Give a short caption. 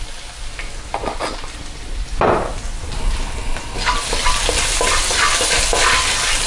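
Garlic and spring onion sizzling in oil in a wok, with a wooden spatula scraping and tapping against the pan.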